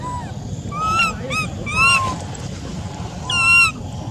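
Baby macaque crying: a run of high, arching, whistle-like calls about a second in, then one longer call near the end. These are the begging cries of a hungry infant.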